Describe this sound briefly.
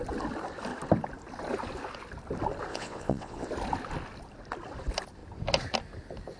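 A plastic fishing kayak being paddled: splashing and dripping of the paddle in the water, with small knocks and clicks.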